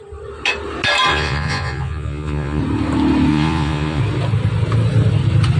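A couple of sharp clinks about half a second in, then a low, steady mechanical rumble that slowly grows louder.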